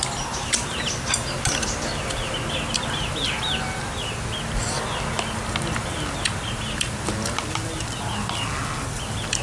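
Small birds chirping in many short, quick downward notes throughout, with scattered sharp clicks standing out above them.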